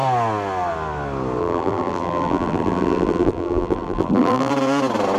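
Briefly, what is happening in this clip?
Motocross bike engine revving hard, its pitch rising and falling as the throttle opens and closes.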